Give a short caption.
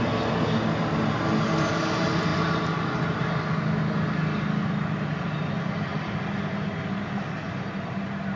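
Diesel switcher locomotives, a GP15-3 leading an MP15DC, running with a freight train of gondolas.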